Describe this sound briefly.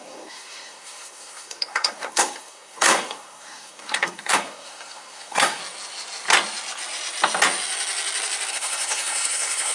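A 1:24 scale model tram runs on a garden track.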